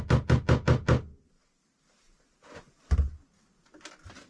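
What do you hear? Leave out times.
A hammer driving a nail into a log wall.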